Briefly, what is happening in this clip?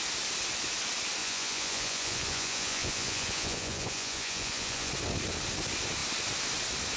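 Heavy hail falling hard, a dense steady hiss of ice stones pelting the ground.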